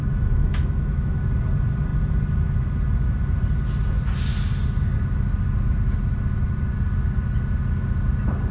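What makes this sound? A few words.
boat engine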